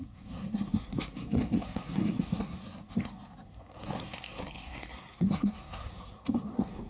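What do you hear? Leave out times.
Metal hive tool prising and knocking wooden frames loose in a small wooden beehive nuc: scattered wooden clicks and scrapes.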